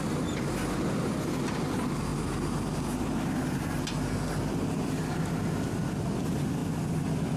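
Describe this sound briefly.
JCB 3DX backhoe loader's diesel engine running steadily under digging load as the backhoe works the trench, with a few faint knocks from the bucket and arm.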